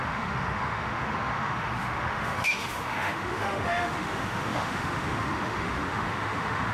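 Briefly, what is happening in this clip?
Steady outdoor background noise with faint voices, broken by a few brief sharp clicks.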